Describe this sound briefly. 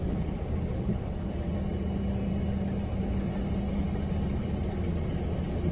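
Alexander Dennis Enviro 200MMC single-deck bus driving, heard from inside the passenger saloon: a constant low engine and road rumble.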